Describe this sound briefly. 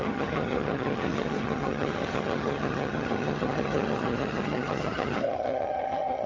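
BR Standard Pacific steam locomotive working a passenger train away, its exhaust chuffing hard and steadily.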